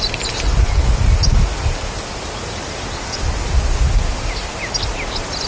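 Wind buffeting the microphone in low, rumbling gusts, with small birds giving short, high chirps here and there.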